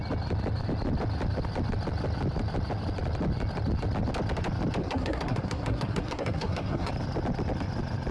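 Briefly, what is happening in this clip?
Heavy diesel truck engine running loud through a side-exit exhaust pipe, a low drone under a rapid crackling rattle.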